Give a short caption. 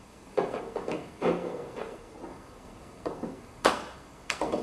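Clanks, clicks and rattles of metal dent-pulling tools being worked on a car's steel body panel.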